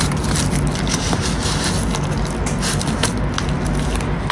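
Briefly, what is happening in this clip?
Crinkling and rustling of a yellow padded mailer being pulled open, and a card-wrapped parcel slid out of it, with many sharp crackles.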